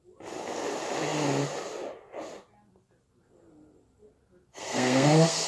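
A person with a stuffy, snotty head cold blowing their nose into a tissue, twice: two long blows about four seconds apart, the second with a rising nasal honk.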